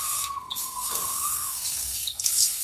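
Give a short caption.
Hand-pump pressure sprayer misting brake rejuvenation spray onto the rear brake: a steady hiss of spray, broken by three brief pauses.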